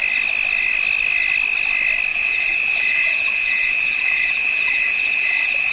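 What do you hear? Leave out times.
Steady night chorus of calling insects and frogs.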